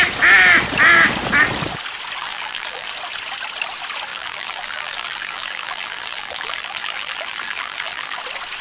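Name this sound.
trickling water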